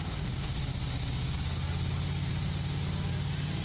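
Harley-Davidson V-twin motorcycle engine running steadily at an even speed.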